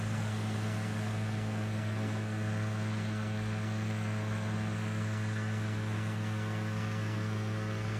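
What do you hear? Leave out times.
Petrol-engine balloon inflator fan running steadily, blowing air into a hot-air balloon envelope.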